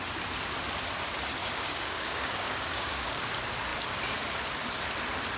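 Steady, even hiss of water, with no rhythm or changes.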